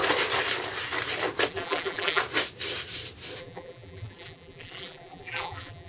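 Badger shaving brush swirling wet shave-soap lather on a bearded face: faint, quick rubbing strokes, the lather overly wet from too much water left in the brush. The strokes fade out about three seconds in, leaving near silence.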